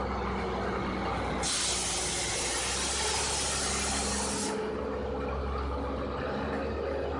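Darjeeling Himalayan Railway NDM6 diesel locomotive running with a steady low hum as the train moves along the platform. About one and a half seconds in, a loud hiss of released air starts, lasts about three seconds and cuts off sharply.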